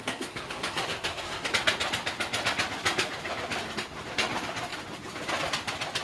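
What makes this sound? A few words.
pigeon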